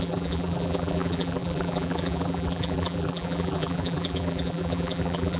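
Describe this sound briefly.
Small aircraft's carburetted piston engine and propeller running steadily in flight, with wind rushing past.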